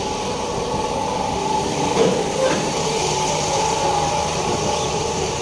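Steady mechanical hum of a running motor, holding a constant pitch.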